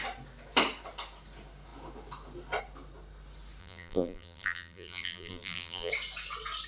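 Kitchenware being handled with a few sharp knocks, then liquid pouring and splashing into a pot on the stove from about halfway through.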